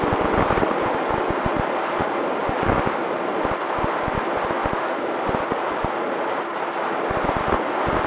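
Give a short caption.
Wind rushing and buffeting over the onboard camera's microphone on a Volantex Ranger 1600 RC plane in flight, with a faint steady tone from its electric motor and propeller underneath.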